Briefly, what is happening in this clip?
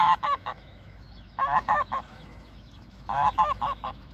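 Geese honking in three short bouts of quick, repeated calls, each bout a rapid run of four to six honks.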